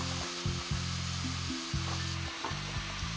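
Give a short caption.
Vegetables sizzling in a hot stainless steel pan as they are stir-fried, tossed with a wooden spatula and a wooden spoon. Occasional light clicks come from the utensils against the pan.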